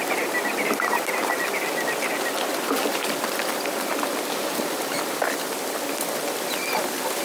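Smouldering pile of weeds and vines crackling faintly, with scattered small pops and ticks, a couple of louder ones about a second in.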